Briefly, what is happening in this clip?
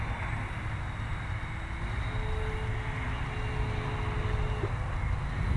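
Wind buffeting the microphone, with the faint whine of the foamboard RC plane's brushless electric motor under power.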